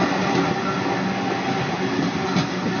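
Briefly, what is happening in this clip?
Sydney Trains Waratah electric double-deck train running past close by.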